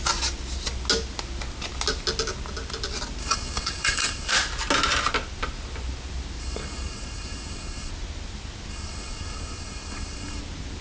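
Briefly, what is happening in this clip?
Clear plastic CPU clamshell case being handled and opened: a run of small crackling clicks.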